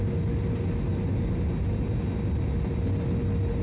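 Steady jet airliner cabin noise during the descent to land: turbofan engine and airflow noise heard from inside the cabin, a low rumble with a steady hum.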